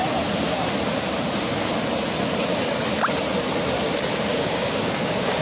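Shallow stream rushing steadily across a road causeway, splashing around the legs of people wading through it. About three seconds in, a short sharp rising squeal cuts through, the loudest moment.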